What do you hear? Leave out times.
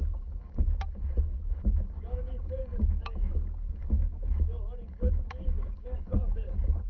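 Outrigger canoe being paddled.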